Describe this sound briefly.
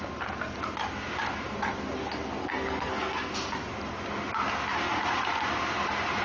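Dog chewing something crumbly with an open mouth.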